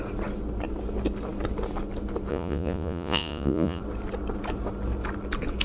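Close chewing and wet mouth clicks as a person eats soft sauced shellfish, with one sharper click about three seconds in. A steady low hum runs underneath.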